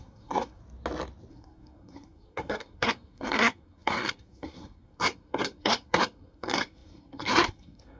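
Knife blade scraping chopped wild garlic across a cutting board into a mortar: about fourteen short rasping scrapes, irregular and coming faster in the second half.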